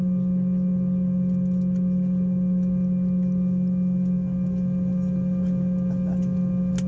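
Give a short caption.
Steady drone inside the cabin of an Embraer 190 as it is pushed back.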